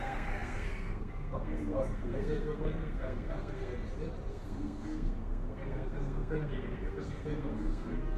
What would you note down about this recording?
Hotel Bar, gambling machine playing The Pink Panther Theme